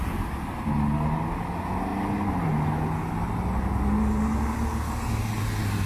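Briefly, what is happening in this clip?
Road traffic on a busy city avenue: cars and a motorcycle driving past, engines and tyres on the road, with voices of passers-by mixed in.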